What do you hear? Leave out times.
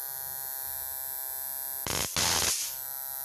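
Homemade two-MOSFET PWM high-voltage inverter buzzing with a steady pitched tone while its output is shorted without protection.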